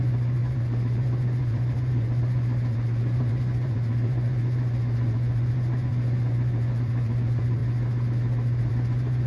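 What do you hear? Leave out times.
KitchenAid washing machine running, giving a steady low hum with a wash of machine noise above it and no audible rhythm or change.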